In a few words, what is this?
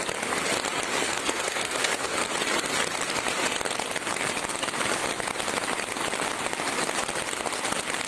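rain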